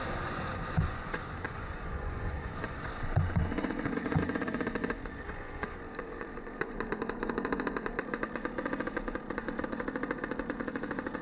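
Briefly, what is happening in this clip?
Suzuki RM250 two-stroke single-cylinder dirt bike engine running.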